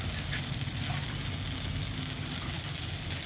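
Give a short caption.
Steady crackling and hissing of a cooking fire under a pot, with wet sounds of hands working sauce over the snake.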